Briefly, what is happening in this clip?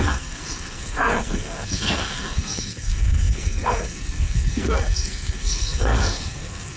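Boxer dog snapping and biting at the spray from a garden hose nozzle.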